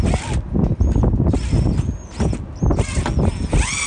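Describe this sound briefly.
A cordless impact driver driving screws into wooden boards on a post, in repeated bursts, its motor whining as it spins up.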